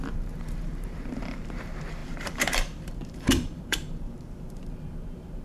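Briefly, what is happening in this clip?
Metal cake pan being handled and its side ring lifted off a cheesecake.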